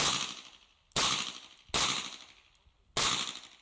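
Four .38 Special shots from a Chiappa Rhino revolver, sharp cracks spaced roughly a second apart at slightly uneven intervals, each trailing off in a short echo.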